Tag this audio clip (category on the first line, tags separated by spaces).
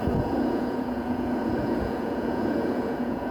Sound effects > Vehicles
embedded-track moderate-speed passing-by Tampere tram